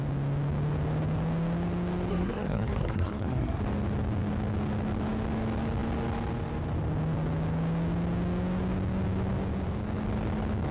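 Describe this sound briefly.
Onboard sound of a Kawasaki ZX-14's inline-four engine, its pitch climbing and dropping back again and again as the throttle is rolled on and off through the bends. It is heavily overlaid with wind and road noise.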